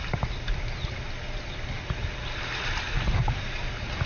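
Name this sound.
wind and water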